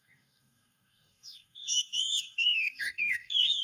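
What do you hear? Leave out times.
Oriental magpie-robin (kacer) singing.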